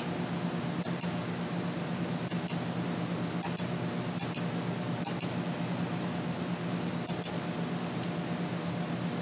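Computer mouse button clicking as drop-down menus are worked: seven quick double clicks spread over about eight seconds, over a faint steady low hum.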